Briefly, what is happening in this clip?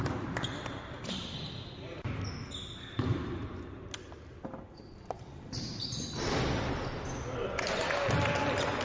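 Basketball bouncing on a hardwood gym floor, with players' voices calling out across the court, echoing in a large hall.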